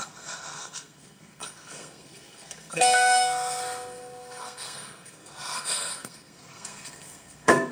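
A single bell-like ding whose ringing tone fades over about a second and a half, then a sharp knock near the end.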